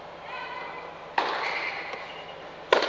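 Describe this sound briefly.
Tennis ball struck by a racket in a reverberant indoor hall.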